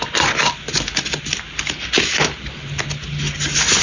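Clear plastic binder envelopes and banknotes being handled: faint rustling and crinkling of the plastic with many small clicks, two sharper ones about half a second in and about halfway through.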